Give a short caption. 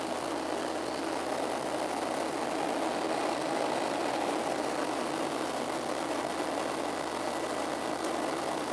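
Steady in-flight cabin noise of a Boeing 737-700: the rush of air past the fuselage mixed with the drone of its CFM56-7B turbofan engines, even and unchanging throughout.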